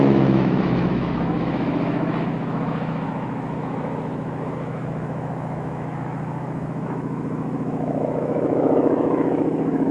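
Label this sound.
airplane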